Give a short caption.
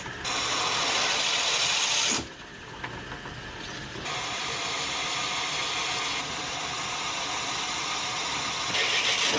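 Bench drill press running, its half-inch bit cutting into an old Volkswagen brake drum through a bronze drill bushing.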